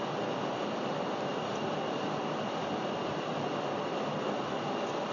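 Steady, even rushing noise, loud and unchanging, with no clear tone or rhythm.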